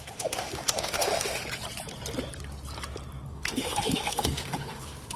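A hooked bass splashing and thrashing at the water's surface as it is reeled in, a run of small irregular splashes.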